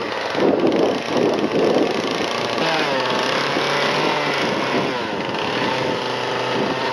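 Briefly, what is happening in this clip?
Husqvarna two-stroke chainsaw carving a block of white cedar, the engine revving up and dropping as the chain bites into the wood and pulls free.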